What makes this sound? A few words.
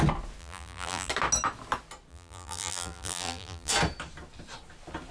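cordless drill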